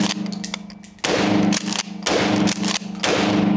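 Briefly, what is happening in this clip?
Mossberg 590S 12-gauge pump shotgun firing a quick string of shots with the pump racked between them, mixing 2¾-inch and 1¾-inch mini shells of No. 8 birdshot. Each shot rings on and echoes in the concrete-block indoor range.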